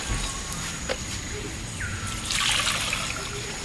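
Fresh milk being poured from a plastic jerrycan into a container, a liquid trickle that swells twice, near the start and again in the second half.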